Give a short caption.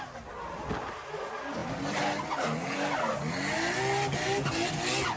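Drift car's engine heard from inside the cabin, revving up and down over and over as the throttle is worked through a slide, with tyres squealing and skidding.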